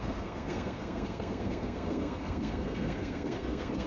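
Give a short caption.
Train carriage running on rails: a steady low rumble with a few sharp clicks of the wheels over rail joints.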